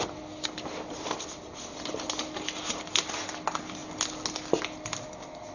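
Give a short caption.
Scattered crinkling, rustling and sharp clicks of things being handled, over a faint steady hum.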